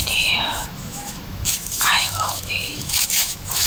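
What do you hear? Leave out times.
A person whispering in short phrases, with pauses between them.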